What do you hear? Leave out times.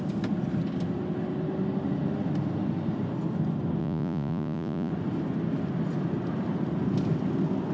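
Steady engine and tyre noise heard inside the cab of a VW T5 Transporter van on the move.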